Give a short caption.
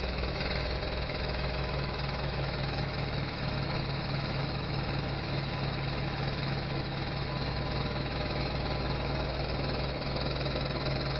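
Gilera Runner scooter engine idling steadily.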